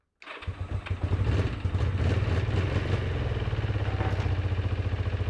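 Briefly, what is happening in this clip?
1988 Kawasaki EN450's parallel-twin engine cranked on the electric starter in three tries. The first two are short and don't catch.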